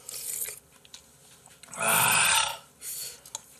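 A man eating with soft chewing and mouth sounds, then one loud, rough throat sound lasting under a second about two seconds in.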